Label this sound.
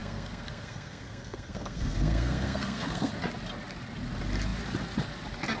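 jeep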